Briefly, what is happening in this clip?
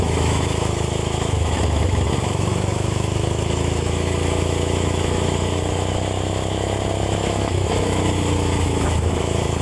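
Small engines of racing lawn tractors running hard, close to the microphone, the engine note rising and falling a little as the throttle changes.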